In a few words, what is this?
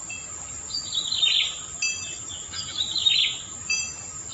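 bird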